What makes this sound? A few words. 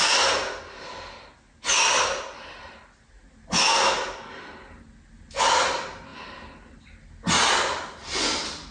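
breathing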